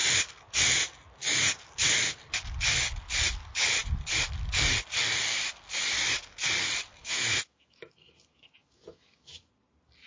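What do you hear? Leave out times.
Light handling clicks and faint scraping.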